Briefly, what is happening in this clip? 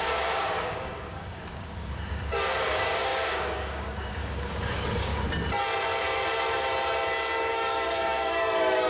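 Horn of a CSX SD40-3 locomotive sounding long blasts as the train approaches.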